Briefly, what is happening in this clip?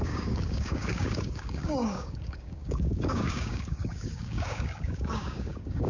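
Water splashing and sloshing as a swimmer breaststrokes through a hole cut in lake ice, with wind rumbling on the microphone.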